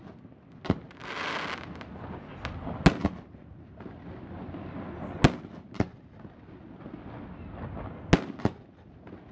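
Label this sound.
fireworks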